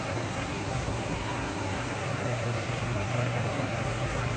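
Steady hum and airy rush of a room ventilation fan, unchanging throughout.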